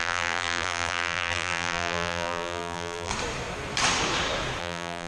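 A few spectators clapping quickly for about two seconds, then trailing off into murmuring voices, with a couple of single sharp knocks later on.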